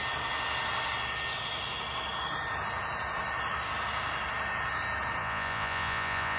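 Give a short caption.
Onboard sound decoder of an HO scale CSX SD70MAC model locomotive, playing an EMD diesel prime mover running steadily through its small speaker.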